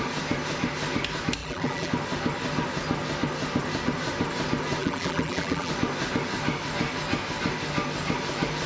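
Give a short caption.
Hand hammer striking a glowing bar of titanium on a steel anvil.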